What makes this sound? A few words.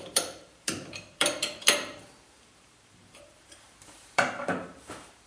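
dividing head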